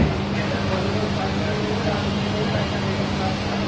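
Steady low hum and background noise with faint distant voices, and a brief low thump right at the start.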